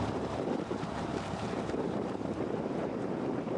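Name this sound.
wind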